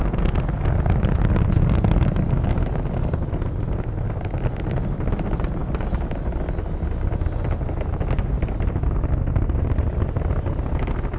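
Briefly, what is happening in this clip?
The roar of a Falcon 9 first stage's nine Merlin 1D engines during ascent: a deep, continuous rumble shot through with sharp crackling.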